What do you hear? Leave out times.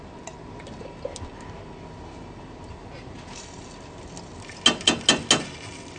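A spatula scraping thick red chile sauce out of a glass jar into a steel pot, over a steady low hiss.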